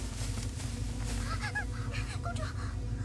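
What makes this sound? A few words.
bird calls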